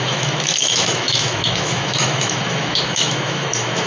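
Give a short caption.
Hot oil bubbling and crackling in a kadai around deep-fried pastry puffs, with scattered small pops, as the puffs are lifted out with a wire-mesh spider strainer.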